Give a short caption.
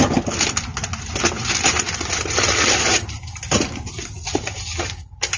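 Clear plastic packaging crinkling and rustling as a replacement side mirror is pulled from its cardboard box and unwrapped, with many sharp crackles.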